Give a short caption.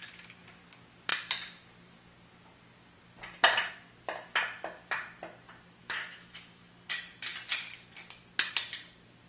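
Irregular sharp metallic clicks and clinks, sometimes several in quick succession, from socket wrenches and a torque wrench working the case-half nuts of a VW Type 1 engine as they are tightened to 15 foot-pounds.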